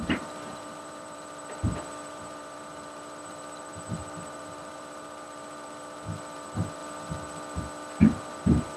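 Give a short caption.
Footsteps and knocks of someone getting up and walking off, a quiet stretch.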